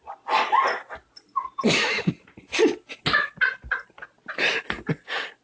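Standard Poodle whining in a string of short, separate whimpers, unhappy at walking in his new dog mittens.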